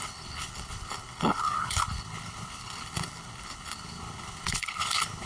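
Sharp knocks and scrapes right on the camera body as a Siamese cat bumps and paws at the handheld camera. There is a quick pair about two seconds in and a louder cluster of several knocks about three-quarters of the way through.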